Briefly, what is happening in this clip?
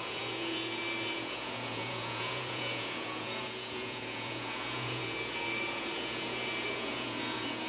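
Table saw running and ripping plywood sheets lengthwise, a continuous loud cutting noise over the motor's steady hum.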